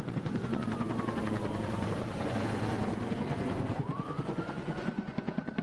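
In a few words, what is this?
helicopter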